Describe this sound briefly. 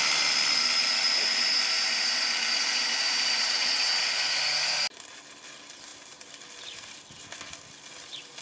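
Angle grinder with a cut-off disc slicing through steel plate: a steady high whine over dense grinding noise.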